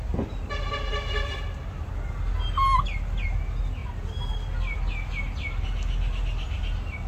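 A single short, steady horn toot about a second in, then a songbird calling a run of quick downward-sliding chirps for several seconds, over a steady low rumble.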